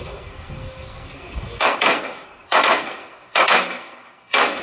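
A long-handled hammer striking the steelwork at the front of a steam locomotive during dismantling. It gives sharp, ringing metal blows, about one a second, starting about one and a half seconds in: six in all, the first a quick double strike.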